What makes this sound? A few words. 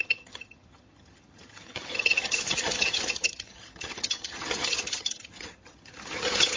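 stones in pot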